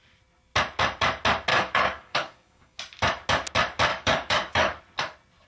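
Hammer tapping on the protruding points of long drywall screws driven through plywood, knocking them off. Two quick runs of light strikes, about five a second, with a short pause between them.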